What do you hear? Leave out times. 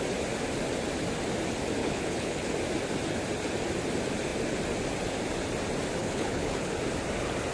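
Shallow river rushing over stones and rapids.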